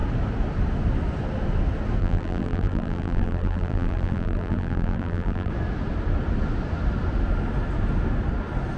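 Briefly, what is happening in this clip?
City street ambience: a steady low rumble of traffic, with faint passing voices.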